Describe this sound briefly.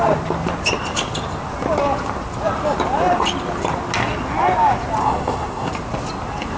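Tennis balls being struck and bouncing on an outdoor hard court: sharp pops at irregular intervals, with faint, distant voices.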